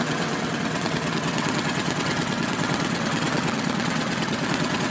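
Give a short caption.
Kawasaki Vulcan Vaquero 1700's V-twin engine idling steadily with an even, fast pulse.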